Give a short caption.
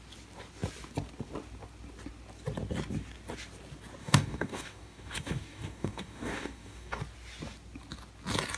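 Hands pressing and smoothing an adhesive leather-look repair patch onto a sofa armrest: soft crinkling and rubbing of the sheet against the upholstery, with a few sharp little clicks.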